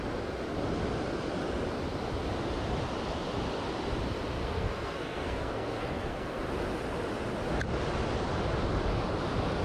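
Ocean surf breaking and washing over shoreline rocks, a steady rushing wash, with wind buffeting the microphone. A single small click sounds about seven and a half seconds in.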